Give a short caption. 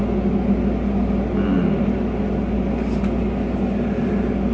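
Steady low hum with an even hiss over it, the sound of a running machine.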